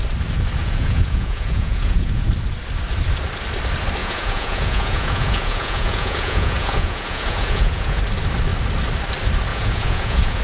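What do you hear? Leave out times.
Heavy rain falling steadily.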